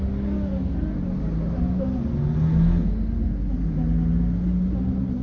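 Street traffic, with a car passing close by about two and a half seconds in.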